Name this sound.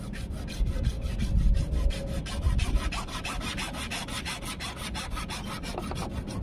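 hacksaw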